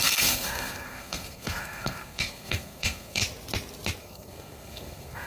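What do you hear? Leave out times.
Wood being chopped.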